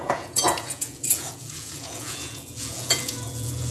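Hand mixing and kneading semolina and flour with water in a glass bowl, with a few scattered knocks and clinks against the glass. A low steady hum runs underneath.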